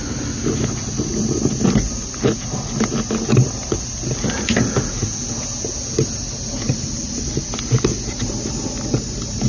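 Scattered light clicks and taps at irregular intervals as an accelerator cable end is worked over the top of the accelerator pedal arm by a gloved hand.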